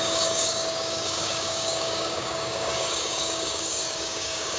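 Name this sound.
freight train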